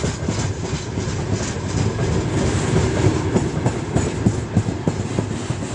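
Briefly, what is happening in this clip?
Freight train of open gondola wagons rolling past at close range: a steady rumble and rattle of steel wheels on the rails, with many repeated clacks.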